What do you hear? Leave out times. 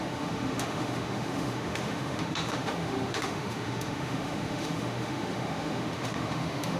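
Chicken and pork pieces sizzling in a pot with a steady hiss, while a spoon stirs them, squishing the meat and giving scattered sharp clicks and knocks against the pot.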